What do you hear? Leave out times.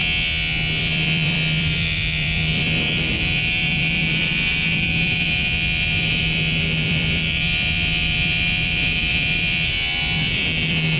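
Air rushing past the onboard camera of an RC glider in flight.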